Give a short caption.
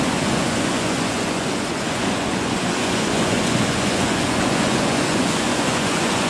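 Mediterranean surf breaking close by.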